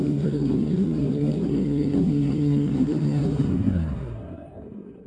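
FPV quadcopter's electric motors and propellers whirring steadily at close range, then winding down in pitch and fading about three seconds in as the quad lands and the motors spin down.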